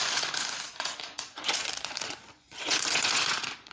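Wooden Jenga blocks poured out of their box, clattering onto a hardwood floor in three rushes with short gaps between.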